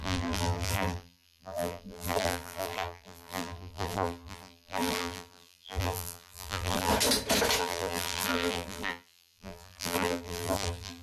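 Hands working a wet avocado hair mask through hair close to the microphone: irregular rustling and rubbing bursts with dull low bumps, pausing briefly between strokes.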